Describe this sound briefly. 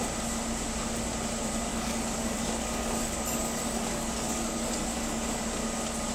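Steady hum of a Sotetsu 21000 series electric train standing at an underground platform, a constant drone with a steady mid-low tone over a wash of station noise.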